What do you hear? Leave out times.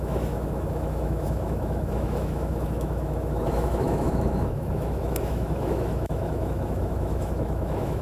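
Fishing boat's engine running with a steady low drone, under wind and splashing water.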